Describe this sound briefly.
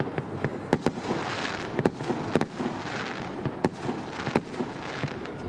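Aerial fireworks going off: a steady run of sharp bangs from shells bursting.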